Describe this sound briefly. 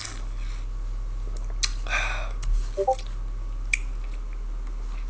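Mouth sounds of someone tasting a sip of seltzer: small lip-smacking clicks and breaths over a steady low hum.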